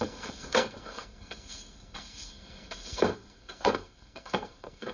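Broom sweeping debris across a vinyl tile floor towards a long-handled dustpan: a series of separate short brush strokes and light knocks, roughly one a second, the sharpest a little past halfway.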